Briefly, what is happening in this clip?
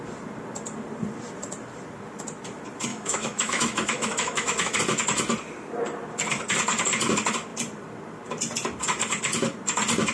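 Typing on an external mechanical keyboard.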